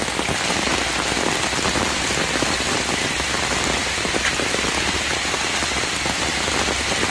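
Heavy rain falling steadily on trees and leaf-covered ground, an even hiss of countless drops.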